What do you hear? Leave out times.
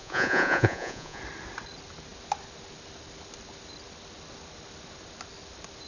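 Handheld-camera rustling and scattered light scuffs from a walker on a dirt forest trail.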